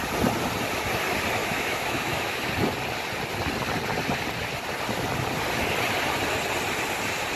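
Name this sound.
ocean waves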